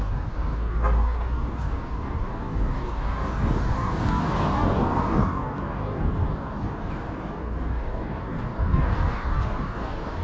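City street traffic: engines rumbling steadily, with a short horn toot about half a second in. A vehicle passes close between about three and a half and five and a half seconds in.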